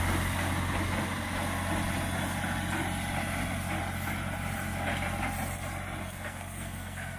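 New Holland 3630 tractor's diesel engine running steadily under load as it pulls a working super seeder, a continuous low drone.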